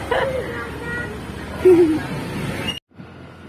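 High-pitched voices calling out over road and vehicle noise, cut off abruptly about two and a half seconds in, then a quieter steady road-noise background.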